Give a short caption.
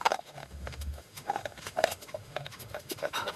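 Close-up mouth sounds of slate pencil being bitten and chewed: irregular sharp crunches and clicks, with wet mouth noises between them.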